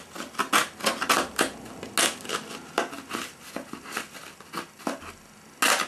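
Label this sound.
epoxy flashing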